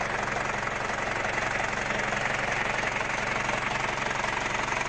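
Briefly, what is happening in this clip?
Kubota tractor's diesel engine running steadily, recorded close to the engine compartment.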